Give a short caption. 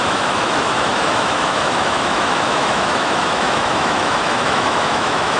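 River water rushing steadily over a waterfall and rocky rapids, a loud, even sound of churning whitewater.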